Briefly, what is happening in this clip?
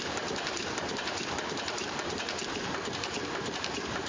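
Cold heading machines forming screw blanks from steel wire, running with a fast, steady clatter of rapid strokes.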